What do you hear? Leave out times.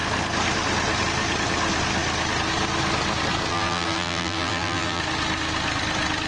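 Diesel tractor engine running steadily at an even speed, fuelled on a blend of 80% jatropha biodiesel and 20% fossil diesel.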